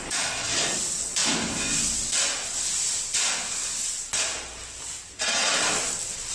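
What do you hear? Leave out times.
Wet concrete being mixed by hand on a cement floor.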